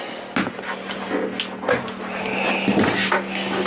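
Pop-out wooden end cabinet of a travel trailer's kitchen island being pulled open: a few light clicks and knocks, busiest around three seconds in.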